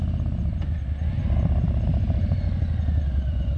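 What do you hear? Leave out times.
Harley-Davidson Milwaukee-Eight 117 V-twin running through TAB Performance slip-on mufflers. It rides up and revs with a deep rumble.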